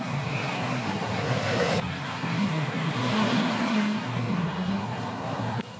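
An engine running with its pitch rising and falling over a steady hiss. It drops away abruptly near the end.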